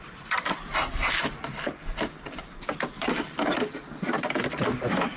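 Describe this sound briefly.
Scattered clicks and knocks of the motorcycle's plastic body panels and battery-compartment parts being handled and fitted by hand.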